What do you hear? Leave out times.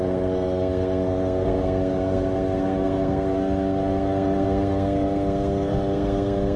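Motorcycle engine heard from on board, running with a steady droning note at highway cruising speed.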